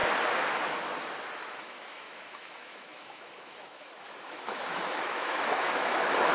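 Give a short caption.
Gentle small waves of the Mediterranean breaking and washing up a pebble beach, the water rolling over the pebbles.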